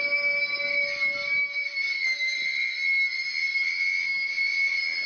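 Freight wagons rolling past with a steady high-pitched wheel squeal over a low rumble. The rumble fades about one and a half seconds in.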